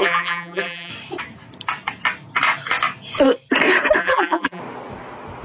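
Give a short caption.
A person laughing in short bursts, with sharp clicks of a dish and dry kibble knocking on a tile floor as a kitten eats.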